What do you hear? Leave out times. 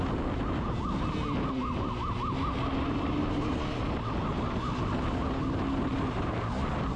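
Police motorcycle's siren on a fast, steady warble, over the bike's own engine, whose pitch rises and falls with the throttle during a high-speed run.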